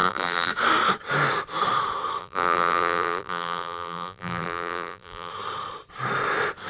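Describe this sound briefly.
A person breathing in fright: rapid, uneven gasping breaths in and out, one after another.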